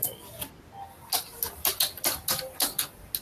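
Keyboard typing: a quick run of sharp key clicks, about four or five a second, through the second half, with a brief faint voice near the start.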